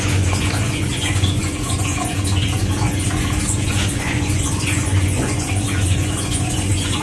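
Water trickling and bubbling in a goldfish aquarium, stirred by its internal filter, over a steady low hum from the pump.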